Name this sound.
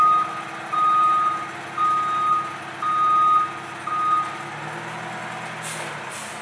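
backup alarm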